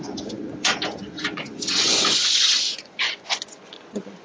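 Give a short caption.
Steel tape measure being pulled out and handled.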